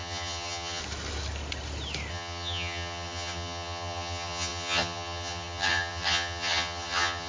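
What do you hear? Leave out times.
Splitting a stick with a knife by striking it with a wooden baton: sharp wooden knocks.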